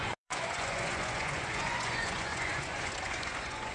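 Audience applause mixed with crowd chatter, easing off toward the end. The sound cuts out completely for a split second about half a second in.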